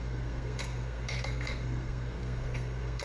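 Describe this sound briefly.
Ratchet wrench clicking in short, irregular runs as a socket is worked on a wheel hub assembly held in a vise, over a steady low hum.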